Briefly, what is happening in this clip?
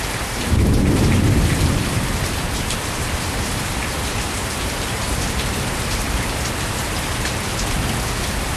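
Steady rain falling.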